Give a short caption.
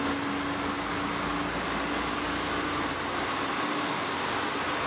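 Kyoto Tango Railway KTR8000 diesel railcar idling at the platform.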